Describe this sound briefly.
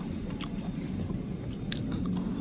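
Mouth sounds of eating juicy pomelo segments dipped in sweet sambal: soft chewing with small wet clicks.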